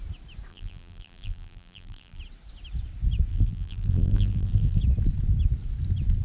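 Blackbird nestlings begging at the nest: rapid high, thin chirps, several a second, over a faint steady high whine. A louder low rumble swells from about three and a half seconds in and fades near the end.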